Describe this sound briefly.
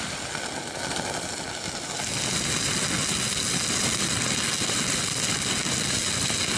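Fire burning.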